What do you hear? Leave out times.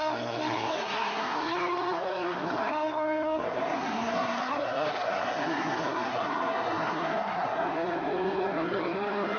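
Several race car engines at full throttle as a line of cars accelerates past and away, their notes climbing through the gears and dropping back at each upshift, several overlapping at once.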